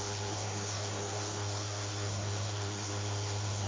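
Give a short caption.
Steady drone of a WC-130J Hercules's turboprop engines and propellers, heard inside the cockpit, with a strong low hum under a constant rushing noise.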